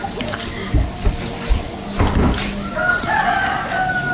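A rooster crows once, a long call starting about two and a half seconds in. Before it come a few dull knocks, the loudest about two seconds in, as raw meat is worked by hand in a steel bowl.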